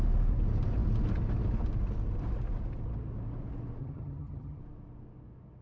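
A fuel tanker truck's engine and road noise heard from inside the cab as it rolls slowly, a steady low rumble. The sound fades out gradually over the last few seconds.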